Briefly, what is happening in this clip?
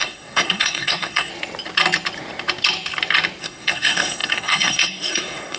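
Ratchet wrench clicking in quick runs while turning an oxygen sensor in a turbo Subaru exhaust header.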